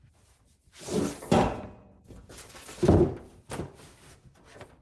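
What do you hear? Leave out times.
Stacked metal road signs being flipped through in a rack, the sheets scraping and clattering against each other in about four loud bursts with sharp knocks.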